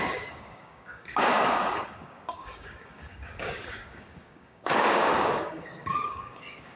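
Badminton rally: rackets striking the shuttlecock back and forth, sharp hits about once a second, the loudest from the near side of the court, each echoing in the hall.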